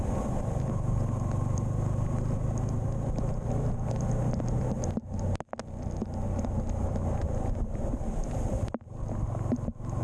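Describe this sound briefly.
Yamaha MT-15's single-cylinder engine running steadily at low road speed under wind noise, the sound of a motorcycle ridden slowly.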